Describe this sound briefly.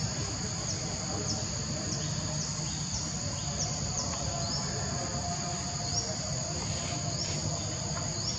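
Steady insect chorus: a constant high buzz with short upward chirps repeating through it, over a low steady rumble, with scattered faint clicks.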